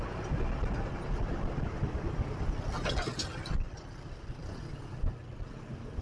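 Motorcycle riding in city traffic: engine rumble and wind noise on the microphone, getting quieter about three and a half seconds in as the bike slows down. A short hiss a little past two and a half seconds in cuts off suddenly about a second later.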